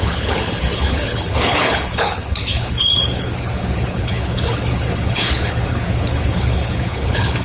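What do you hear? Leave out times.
A person wolfing down jjajangmyeon noodles: scattered short slurps and clicks of chopsticks against the bowl, over a steady low rumble.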